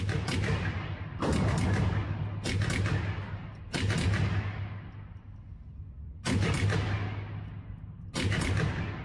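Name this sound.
rifle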